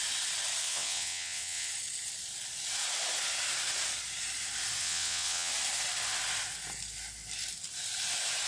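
Granulated sugar pouring from a paper bag onto gooseberries in a saucepan, a steady grainy hiss that swells and eases as the pour goes on.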